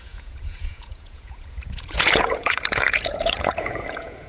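Seawater sloshing and buffeting around a camera at the surface, then a loud splash about two seconds in as the diver ducks under, followed by bubbling and gurgling underwater that fades away.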